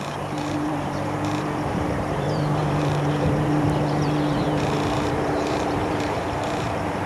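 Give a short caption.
Outdoor background noise: a steady low hum that fades in and out, with faint short high chirps scattered through it.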